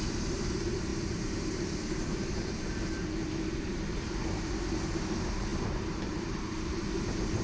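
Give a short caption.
Wind rushing over the camera's microphone with a small motorcycle engine running steadily at road speed, a low rumble throughout.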